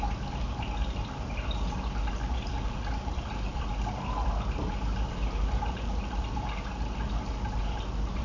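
Water trickling and dripping over a steady low hum.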